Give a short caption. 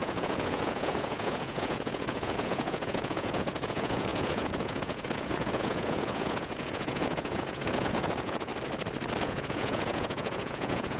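Helicopter in flight heard from inside the cabin: steady, loud engine and rotor noise with a rapid chopping beat, mixed with wind rush through the open door.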